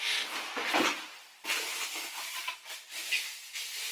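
Rummaging through an opened cardboard box: rustling of the contents and packing, with one sharp knock about a second in.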